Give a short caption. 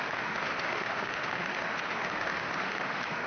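A large audience applauding steadily: a dense, even clatter of many hands clapping.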